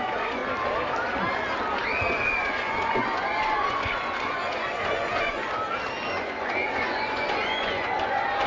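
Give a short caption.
A large crowd cheering and shouting, many voices overlapping in a steady din, with scattered whoops rising and falling in pitch.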